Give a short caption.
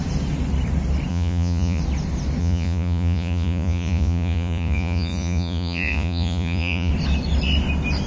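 Small birds chirping on and off over a steady low hum of city background noise.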